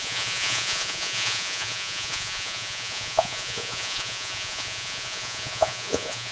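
Ground beef and onion sizzling in a skillet while canned tomato sauce is poured over them, over a steady low hum. There are a few short knocks, one a little past halfway and two close together near the end.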